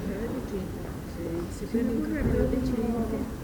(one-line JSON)
{"title": "San Michele Church, Pavia, Italy - 04 - October, Tuesday 8am, foggy 11C, empty square few people passing by", "date": "2012-10-23 08:20:00", "description": "First day of fog of the season, early morning, empty square, birds and few people passing by. an old woman steps out of the church and talking to herself complains about the fog.", "latitude": "45.18", "longitude": "9.16", "altitude": "79", "timezone": "Europe/Rome"}